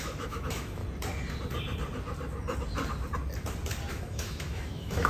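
Dog panting in irregular short breaths, over a low steady hum, with a brief louder sound near the end.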